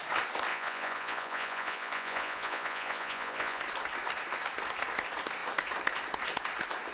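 An audience applauding: a round of many hands clapping that starts at once and dies away near the end.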